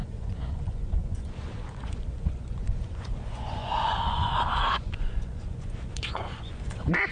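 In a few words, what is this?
duck, shotgun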